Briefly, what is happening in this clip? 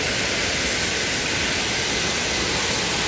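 Rushing water of a small waterfall, a steady even hiss with no breaks.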